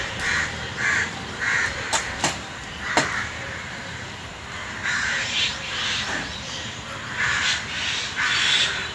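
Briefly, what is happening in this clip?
Crows cawing.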